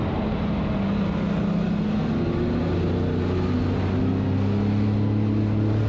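Jet ski engine running at speed on open water, its note firming and rising a little about two seconds in as it picks up speed, over a steady rush of wind and spray.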